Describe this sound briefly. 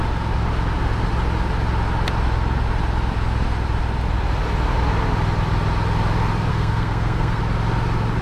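Triumph Speed Twin's parallel-twin engine running steadily at road speed, mixed with constant wind and road noise.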